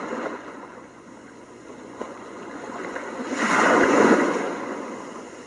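Ocean-waves sound mode of a Masdio Zenbox white noise machine playing through its small speaker: a surf hiss that swells into one wave cresting about four seconds in, then ebbs away.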